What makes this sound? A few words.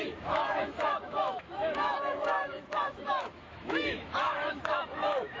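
crowd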